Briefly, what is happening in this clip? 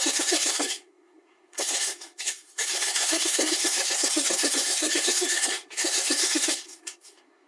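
Old hand saw ripping lengthwise along the grain of a log: a rasping cut in runs of steady strokes, broken by short pauses.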